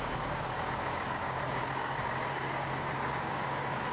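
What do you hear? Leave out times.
Scania K113CL coach's rear-mounted six-cylinder diesel engine idling steadily, heard close to the engine grille.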